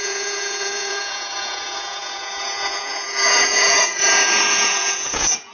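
CNC router spindle milling a stone slab under a water coolant jet: a steady high-pitched grinding hiss over a constant spindle tone. It cuts off abruptly near the end.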